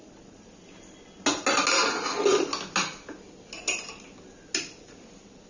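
Aluminium pressure cooker lid being fitted and closed: a quick run of metal clinks and clatters about one and a half seconds in, lasting over a second, then a few lighter clicks and a single knock near the end.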